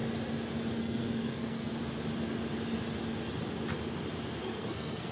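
Steady low mechanical rumble with a constant hum, like a running engine or machine.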